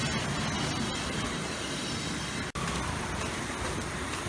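Steady rushing, rumbling noise of a wide pan of Maggi noodles and chicken boiling hard on a gas burner. The noise breaks off for an instant about halfway through.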